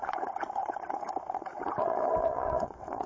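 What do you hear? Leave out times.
Sound recorded underwater on a reef.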